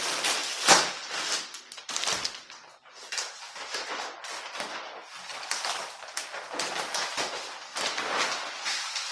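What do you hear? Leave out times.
Scissors snipping through thin plastic sheeting in a run of short clicks.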